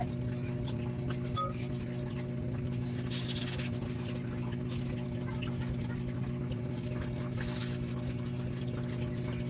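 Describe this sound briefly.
Knife slicing through ripe mango flesh and skin.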